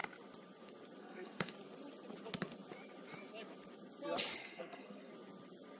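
A football kicked on an artificial-turf pitch: a sharp knock as the ball is struck at the start, then two more knocks of the ball over the next few seconds, with players' voices in the background and one loud shout about four seconds in.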